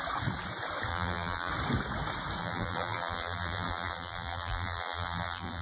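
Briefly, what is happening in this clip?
Steady rush of splashing water as a dog runs through a shallow, water-filled ditch.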